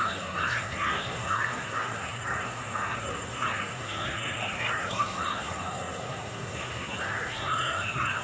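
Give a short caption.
Birds calling faintly, many short repeated calls overlapping.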